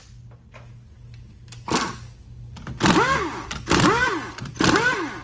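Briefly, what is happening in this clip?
Handheld power driver spinning bolts out of a 6L90E transmission valve body: a long run of short whirring bursts, each rising and falling in pitch, with clicks and knocks of metal bolts and tools in between.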